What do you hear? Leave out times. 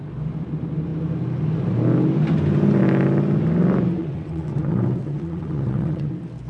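Truck engines idling.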